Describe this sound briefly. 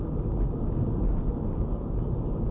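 Steady low rumble of road and engine noise inside the cabin of a car cruising on a highway.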